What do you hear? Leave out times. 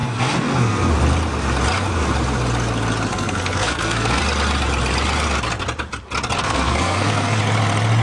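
Old Oldsmobile sedan's engine idling steadily.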